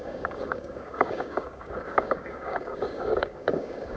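Airsoft game sounds: scattered sharp clicks and pops at irregular intervals, the shots of airsoft guns mixed with gear knocks, over a low rumble.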